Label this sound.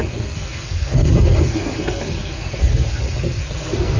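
water on hull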